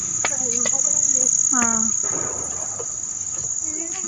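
Crickets chirring in a steady, high-pitched unbroken trill, with a short voice sound about two seconds in and another near the end.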